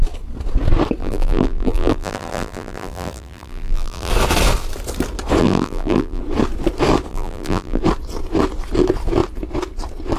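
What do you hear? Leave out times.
Shaved ice crunching: a metal spoon scoops through a bowl of finely shaved ice and the ice is bitten and chewed, making a dense, irregular run of crunches.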